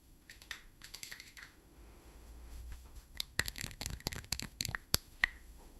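Fingernails tapping on a small capped glass bottle of liquid held close to the microphone: light, sharp clicks, a few scattered at first, then a quick dense run of taps in the second half.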